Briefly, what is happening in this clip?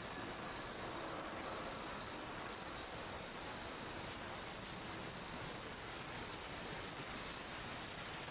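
Insects chirping in a steady, rapidly pulsing high trill without pause.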